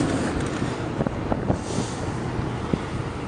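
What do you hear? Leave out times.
Street traffic and road noise while riding a BMX bike along a town street, with cars close by and scattered short clicks and rattles.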